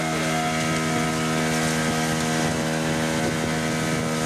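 Small passenger boat's engine running at a steady speed while under way, a constant drone that holds one pitch.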